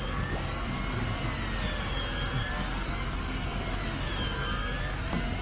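A motor running steadily with a low rumble and a whine that slowly rises and falls every second or two.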